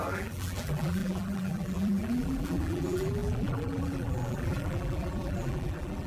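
Isuzu Erga city bus's four-cylinder diesel pulling away from a stop, heard from inside the cabin: its note rises steadily for a couple of seconds as the bus accelerates, then settles into steady running.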